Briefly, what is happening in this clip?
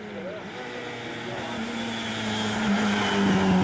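Group A rally cars on a hill climb, one after another, engines revving hard with the pitch climbing and falling back.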